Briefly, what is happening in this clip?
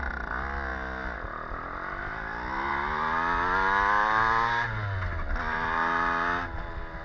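Stadion S11 moped's 50 cc two-stroke engine running under way, its pitch climbing as it is revved and dropping back sharply several times as the throttle is eased off.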